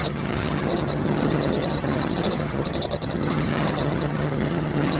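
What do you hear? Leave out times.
Off-road motorcycle engine running while riding a dirt track, its pitch rising and falling with the throttle, with frequent rattles and clicks from the bike over rough ground.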